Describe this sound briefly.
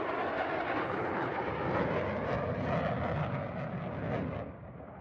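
A military fighter jet flying past, its loud jet roar sweeping and swirling as it passes.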